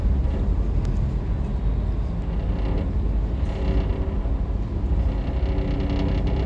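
Engines of an Emerald-class Sydney ferry running steadily under way as it pulls away from the wharf, heard on board: a low drone with several held hum tones.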